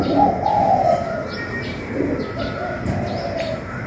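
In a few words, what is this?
dove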